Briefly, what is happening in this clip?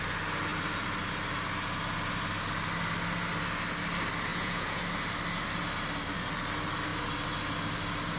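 Heavy diesel engines of a John Deere farm tractor and a MAN truck running steadily at a constant pitch.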